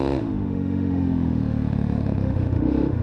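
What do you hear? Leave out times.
2005 Yamaha TT-R230's single-cylinder four-stroke engine running under way through an exhaust with its baffle removed, its revs rising and falling again and again as the rider works the throttle, with a few short bursts of noise over it.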